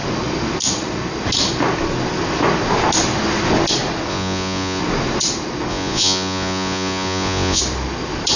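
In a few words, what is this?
relay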